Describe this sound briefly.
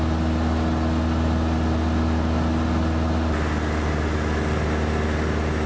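Cessna 172 floatplane's engine and propeller droning steadily in the cabin in cruise flight.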